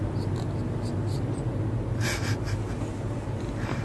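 A short scratchy rustle a little past halfway, from the parrots shifting on a rope perch, with a few faint ticks, over a steady low hum.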